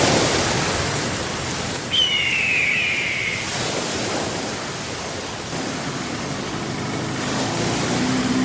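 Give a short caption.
Sea surf: waves washing in a steady rush that swells and ebbs.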